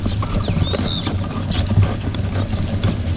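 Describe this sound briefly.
Footsteps and handling noise while walking along a paved path.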